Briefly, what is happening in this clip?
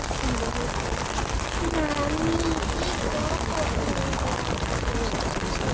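Steady rain falling on umbrellas and wet pavement: an even hiss dotted with many small, sharp drop ticks.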